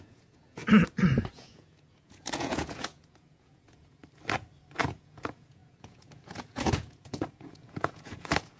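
Crinkling plastic wrap and packing tape on a cardboard parcel, with short rips and knocks, as the parcel is handled and opened. The loudest bursts come a little over half a second in and about two and a half seconds in.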